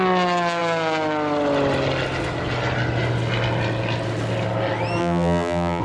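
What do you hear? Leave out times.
Zivko Edge 540 race plane's six-cylinder piston engine and propeller droning steadily.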